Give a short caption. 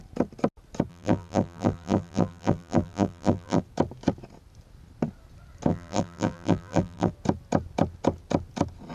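Knife chopping vegetables on a wooden board.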